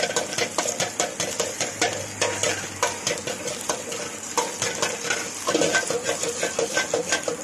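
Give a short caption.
Long metal ladle scraping and clanking rapidly against a large black wok while stir-frying, over the sizzle of frying food.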